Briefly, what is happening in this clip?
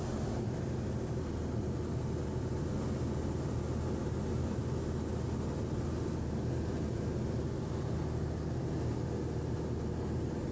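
Grumman light plane's piston engine and propeller at steady cruise, heard from inside the cabin as an even, unchanging drone.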